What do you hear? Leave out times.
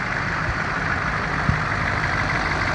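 LLY Duramax 6.6-litre turbo-diesel V8 idling steadily with diesel clatter.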